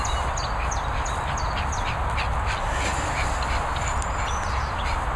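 Flock of domestic guinea fowl calling: short, high calls repeated about twice a second, over a steady low rumble.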